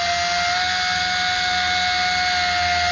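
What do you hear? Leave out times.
Narrow belt sander running with a steady high whine while a small bolt is ground against its belt; the pitch dips slightly under load.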